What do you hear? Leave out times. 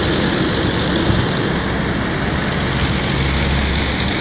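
Steady rumble of distant road traffic.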